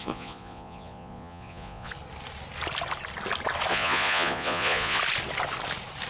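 Bare feet squelching and splashing step by step through wet mud and shallow water among low plants, starting about two and a half seconds in.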